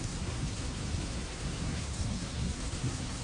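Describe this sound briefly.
Steady rain hissing.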